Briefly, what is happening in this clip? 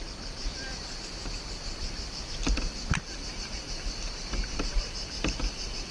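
Kayak paddling.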